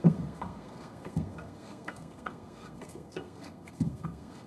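Hand tap in a T-handle tap wrench cutting an M5 thread into an aluminium oil sump: light metallic clicks about three times a second as the wrench is turned, with a few soft knocks near the start and near the end.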